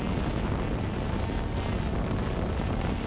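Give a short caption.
DJI Phantom quadcopter's motors and propellers buzzing steadily close to the microphone, the pitch wavering up and down in places as the drone speeds up, slows and turns.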